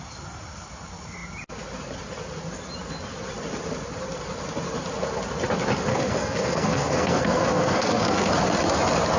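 A miniature steam locomotive hauling passenger cars runs in and passes close. Its sound grows steadily louder from about three and a half seconds in, with quick, irregular clicking and clattering from its wheels and running gear as it nears.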